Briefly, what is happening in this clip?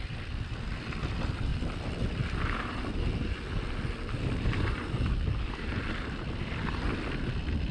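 Wind buffeting the helmet-mounted camera's microphone as a mountain bike descends, with the tyres rolling and crunching over loose gravel and stones.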